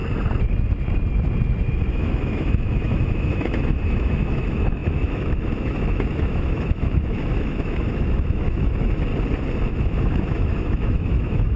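Electric skateboard riding on asphalt: the board's large 97 mm longboard wheels rumble steadily on the road surface, with wind buffeting the action camera's microphone and a steady high whine from the drive running underneath.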